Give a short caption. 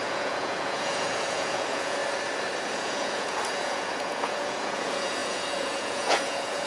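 Train running noise.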